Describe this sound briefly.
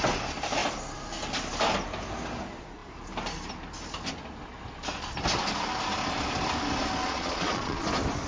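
Brand-new Peterbilt 320 natural-gas garbage truck with an Amrep automated side-loader arm.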